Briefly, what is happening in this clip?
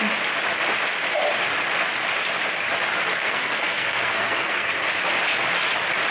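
A steady hiss of rain, with scattered light ticks.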